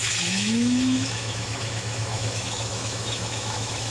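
Beaten eggs with spring onion poured into hot oil in a wok: a loud sizzle as the egg hits the oil in the first second or so, settling to a steady, quieter sizzle.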